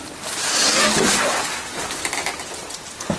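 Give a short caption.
Irregular knocks, creaks and rustling of someone moving about on foot.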